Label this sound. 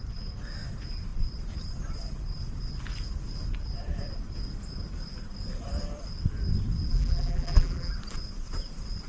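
cricket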